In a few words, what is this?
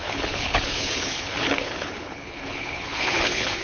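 mountain bike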